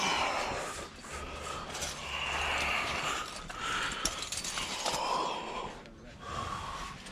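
A climber breathing hard with exertion in a chimney: a string of long, noisy breaths and gasping exhales, about a second each.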